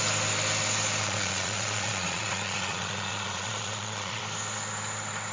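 John Deere tractor's diesel engine running steadily under load while pulling a disc harrow through the soil. The sound fades slowly as the tractor moves away.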